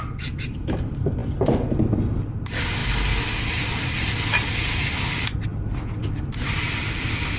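Aerosol cleaner sprayed from a can in short bursts, then a steady hiss that breaks off briefly about five and a half seconds in.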